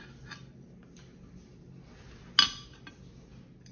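Tableware on a dinner table: faint small knocks, then one sharp clink of a dish or utensil on porcelain about two and a half seconds in, ringing briefly.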